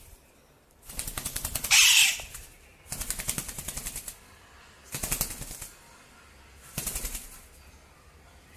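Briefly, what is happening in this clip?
Alexandrine parrot calling.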